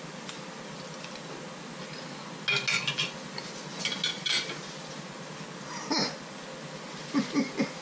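Metal fork and knife clinking against a ceramic plate, several sharp clicks in the first half. In the second half come a few short squeak-like sounds that fall in pitch: one about six seconds in, then three close together.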